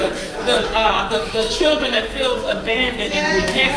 Covenant Worship Center 2622 San Pablo Ave, Berkeley, CA, USA - Prayer
This was recorded during the New Year's service for 2017~! Before the service began there was a lengthy prayer session. This was so long before the actual beginning of the event that not many people were there. I was seated in the front of the Church recording with binaural microphones.